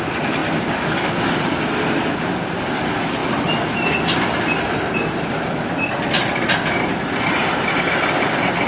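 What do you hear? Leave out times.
Freight train cars rolling past: a steady rumble and clickety-clack of steel wheels on rail, with brief faint wheel squeals.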